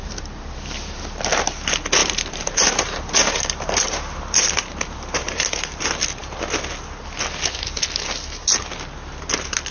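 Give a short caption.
Footsteps on gravel: a scatter of small, irregular clicks and crackles over a faint background hiss.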